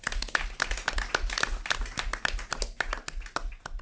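Audience applauding: a dense run of hand claps that stops about four seconds in.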